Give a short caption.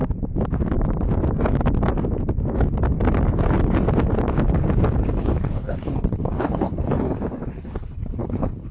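Wind buffeting a phone microphone, over scraping, knocking and handling noise from digging into mangrove mud by hand after a burrowing crab.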